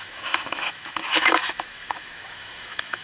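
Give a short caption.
Handling noise of a handheld camcorder being moved: rustles and small clicks.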